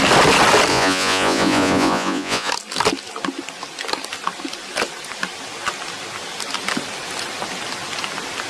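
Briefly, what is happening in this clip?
Underground sound recording: a steady low hum with three dull thumps, which the uploader labels blasting and rock-drill work at 17 m depth.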